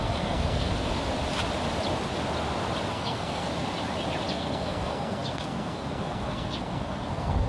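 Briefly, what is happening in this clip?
Steady rustling of leaves and branches.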